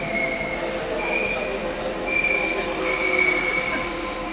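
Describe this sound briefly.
Hanshin 9000 series electric train running, heard from inside the car, with its wheels squealing in a series of high-pitched tones that come and go over the running noise, as on a curve in the tunnel section.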